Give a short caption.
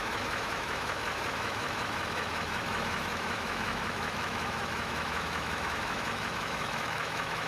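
Heavy trucks' engines running steadily as tow trucks pass in a slow procession.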